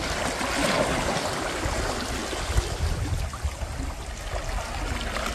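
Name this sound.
sea water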